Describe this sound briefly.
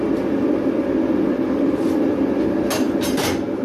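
Broth boiling steadily in an ECG MH 158 electric multifunction pot, with scattered clinks and knocks of utensils and ingredients against the pot.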